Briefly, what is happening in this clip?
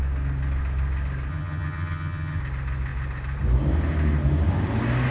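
Jeep Wrangler TJ's 4.0-litre straight-six running with its serpentine belt removed, so the belt-driven accessories are stopped. It idles steadily.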